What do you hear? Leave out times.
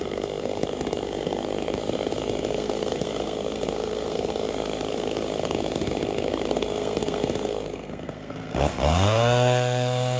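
Ported Homelite Super XL Auto two-stroke chainsaw bucking firewood logs.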